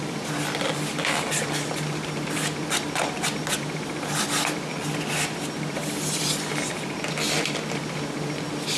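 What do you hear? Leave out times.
DJI Goggles and their packaging being handled: scattered soft clicks and brief rustles.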